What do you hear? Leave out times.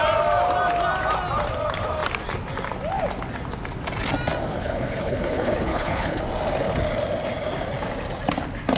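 Skateboard wheels rolling on rough asphalt, with repeated clacks and knocks of boards popping and landing, under voices of onlookers calling out now and then.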